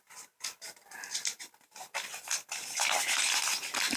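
Wrapping being torn and unfolded by hand: irregular crackling and rustling that grows denser in the second half, with one sharp crackle about four seconds in.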